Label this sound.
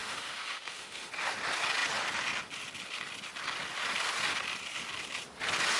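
skis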